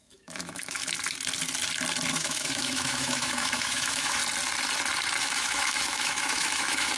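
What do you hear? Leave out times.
Hot water from a steam boiler's drain pouring in a steady stream into a plastic bucket.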